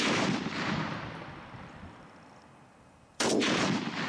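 Two rifle shots from a semi-automatic Saiga rifle in .308 Winchester, about three and a half seconds apart. Each sharp report is followed by a rolling echo that fades over a second or two.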